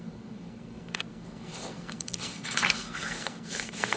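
Paper rustling and scraping as a picture book's page is handled and turned, a run of short scratchy strokes starting about a second in, over a faint steady hum.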